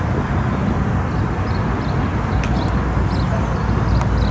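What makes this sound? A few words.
outdoor ambience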